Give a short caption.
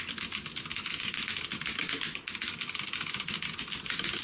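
Fast, continuous typing on a Havit HV-KB366L mechanical keyboard.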